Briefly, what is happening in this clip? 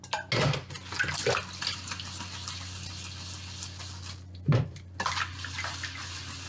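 Washing dishes at a kitchen sink.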